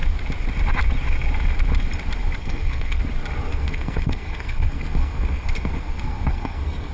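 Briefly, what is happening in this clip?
Mountain bike rolling fast down a gravel singletrack, with wind rumbling on the camera microphone and small knocks from the tyres and bike over stones.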